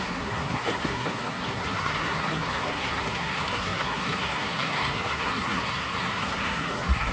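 Water flowing steadily along a narrow concrete irrigation channel, with a few low thuds near the end.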